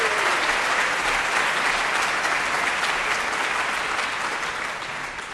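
Audience applauding, the clapping thinning and fading away towards the end.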